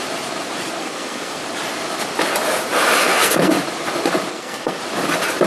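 Handling noise on an old radio's open chassis: a few scattered clicks and knocks, the loudest about three and a half seconds in, over a low hiss.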